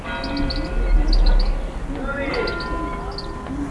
Carrer Major, Altea, Spain - (33) Multiple bells
Binaural recording of multiple bells.
recorded with Soundman OKM + ZoomH2n
sound posted by Katarzyna Trzeciak